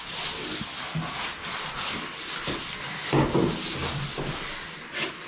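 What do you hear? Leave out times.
Long-handled brush scrubbing the wet outside of a stainless steel bulk milk tank in quick back-and-forth strokes, with a few sharp knocks.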